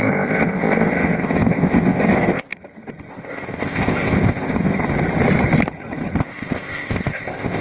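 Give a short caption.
Mountain bike ridden over a wet, muddy, rocky trail, heard from a camera on the bike: a continuous rumble of tyres on mud and stones, with many small knocks and rattles from the bike over the rough ground.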